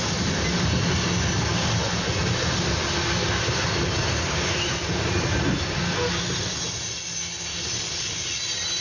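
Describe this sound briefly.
Loaded coal hopper cars of a freight train rolling steadily past, a continuous rumble of wheels on rail with some high wheel squeal.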